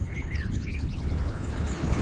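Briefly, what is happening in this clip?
Nature-ambience background track.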